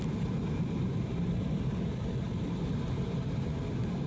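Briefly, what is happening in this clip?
Steady cabin noise inside an Airbus A319 airliner in flight on its approach, a deep even rumble of engines and airflow with a faint steady tone above it.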